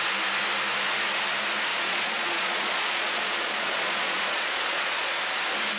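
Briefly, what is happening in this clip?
Supercharged, alcohol-burning engine of a modified 4x4 pulling truck at full throttle, dragging a weight-transfer sled.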